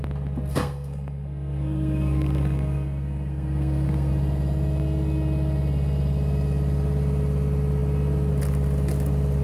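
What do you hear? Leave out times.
Cat 262D skid steer's diesel engine running steadily while it powers an inverted hydraulic log splitter. A higher hydraulic whine comes and goes several times as the ram works, with occasional sharp cracks and knocks as oak splits and pieces fall.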